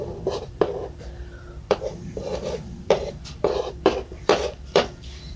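Light irregular knocks and clicks of things being handled, coming more often in the second half, with the two sharpest about a second before the end.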